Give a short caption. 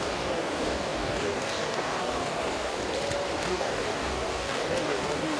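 Indoor pool-hall ambience: steady splashing and churning water from freestyle swimmers racing, under a low murmur of spectators' voices.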